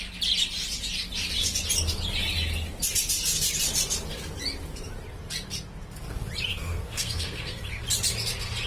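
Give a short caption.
A flock of budgerigars chattering, a dense, continuous twittering of rapid high chirps and squawks.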